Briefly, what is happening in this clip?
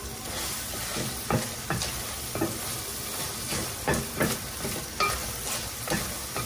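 Chopped clam meat sizzling as it stir-fries in a large stainless steel pan, its sauce cooked down.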